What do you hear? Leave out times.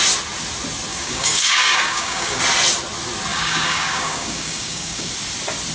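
2200 W fiber laser cutting head cutting a steel tube, its assist gas hissing steadily from the nozzle, with about eight louder hissing surges.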